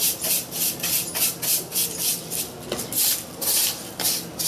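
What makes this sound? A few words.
broom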